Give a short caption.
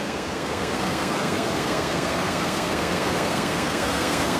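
Ocean surf breaking.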